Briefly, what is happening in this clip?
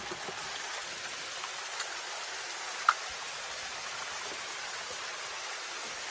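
Steady rush of running water, with a few sharp clicks on top.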